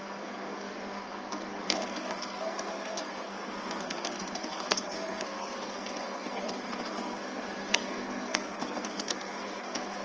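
Typing on a computer keyboard: irregular key clicks in short runs, over a steady background hiss.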